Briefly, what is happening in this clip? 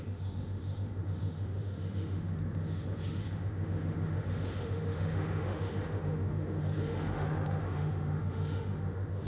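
Outdoor ambience.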